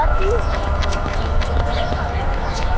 El Maarad, Tarablus, Libanon - muezzin echo at niemeyer fair ground tripoli
Muezzin echoing over the field of Tripoli International Fair designed by legendary Brazilian architect Oscar Niemeyer in 1963.